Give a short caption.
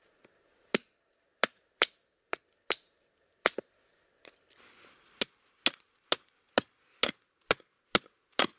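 Hatchet splitting wood into kindling on a chopping log.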